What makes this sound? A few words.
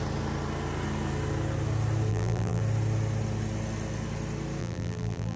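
lawn mower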